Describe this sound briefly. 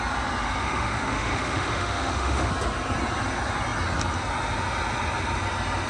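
A machine running steadily: an even rushing noise with a constant thin whine over a low rumble, unchanging throughout.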